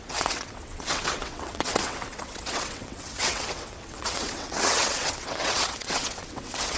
Court-St.-Étienne, Belgique - Walking in the dead leaves
Walking in the dead leaves, in a beautiful autumn forest.